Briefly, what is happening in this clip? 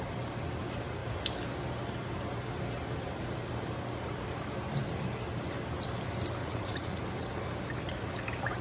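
Tap water running and dripping into a stainless steel sink, with scattered sharp clicks as a knife scrapes the scales off a salmon fillet's skin.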